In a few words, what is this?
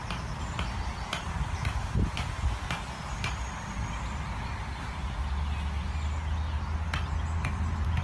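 hatchet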